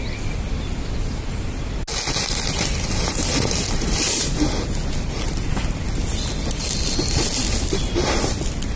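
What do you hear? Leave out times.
Bursts of rustling and crinkling from plastic stretch-wrap and dry leaf litter as someone moves about.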